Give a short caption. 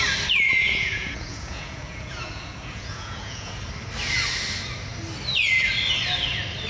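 Birds calling.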